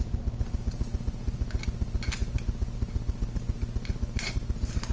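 Tape being picked and peeled off a card's packaging: a handful of brief scratchy crackles, over a steady low pulsing hum.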